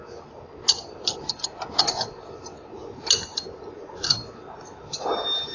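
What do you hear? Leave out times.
Hand wrenches clicking and clinking against the steel bolts and fittings of a conveyor belt cleaner's tensioner as the lock bolts are tightened: scattered sharp metal clicks.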